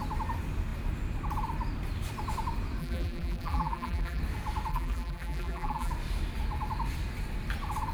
碧湖公園, Taipei City - Frogs sound
Frogs sound
Binaural recordings
Sony PCM D100+ Soundman OKM II